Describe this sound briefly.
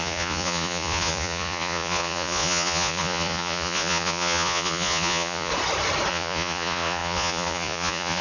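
Steady rushing background noise.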